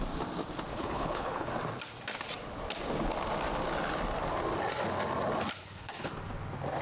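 Skateboard wheels rolling over concrete paving, a steady rumble broken by a few sharp clacks of the board a little before the middle. The rolling noise drops off suddenly about three-quarters of the way through.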